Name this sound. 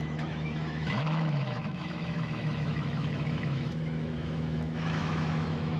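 car engine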